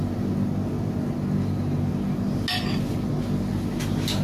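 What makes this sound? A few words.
spoon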